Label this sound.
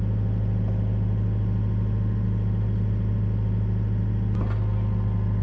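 hydraulic breaker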